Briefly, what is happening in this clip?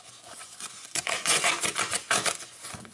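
A blade cutting and scraping through the packaging of a product box, in three spells of quick rasping strokes.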